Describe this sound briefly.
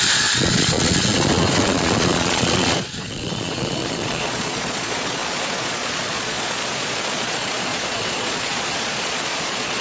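Small birds chirping.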